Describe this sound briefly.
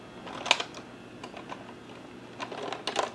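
Scattered light clicks and clacks of small hard cosmetic items being handled and sorted while looking for a lip liner.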